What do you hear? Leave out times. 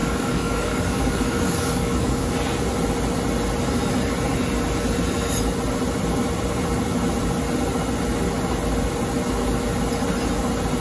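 Large bench grinder running with a steady hum, its wheel spinning while a deba knife blade is held and worked against the wheel face, with a few faint brief scrapes of steel on the wheel.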